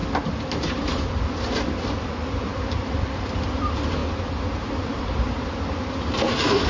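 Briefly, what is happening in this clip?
A mass of Cape honeybees buzzing around an open hive box in a steady hum.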